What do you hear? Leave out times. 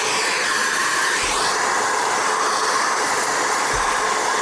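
Vacuum cleaner running at reduced power, its nozzle sucking dust out of a laptop's cooling fan and heat-sink outlet.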